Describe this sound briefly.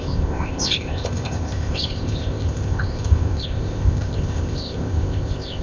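A flock of small garden birds chirping in many short, scattered calls as they feed, over a steady low rumble.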